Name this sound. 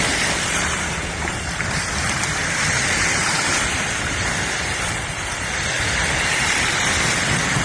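wind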